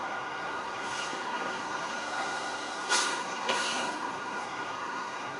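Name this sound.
road traffic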